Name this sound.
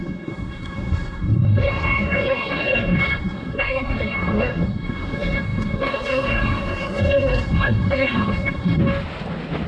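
bicycle brake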